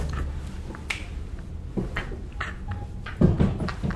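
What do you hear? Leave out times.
A woman laughing loudly and yelling in excitement, among scattered clicks and taps.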